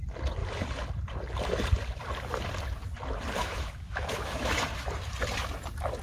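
Shallow seawater swishing and sloshing around the legs of a person wading, a swish with each stride about every half second to second, over a low rumble of wind on the microphone.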